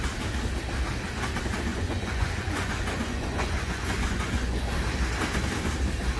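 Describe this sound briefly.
A freight train rolling past at trackside, its cars' wheels clicking over the rail joints over a steady low rumble.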